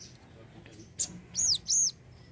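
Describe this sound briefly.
Sogon sunbird calling.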